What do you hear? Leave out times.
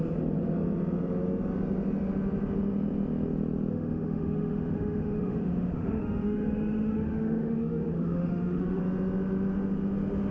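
Kawasaki ZX-6R (636) inline-four sportbike running under way.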